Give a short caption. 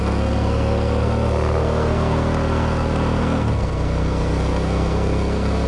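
V-twin motorcycle engine heard from the rider's seat.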